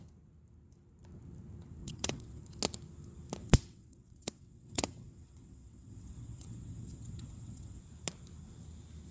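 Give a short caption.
A small knife cutting and peeling a vegetable held in the hand, giving scattered sharp, crisp clicks, some in quick clusters of two or three.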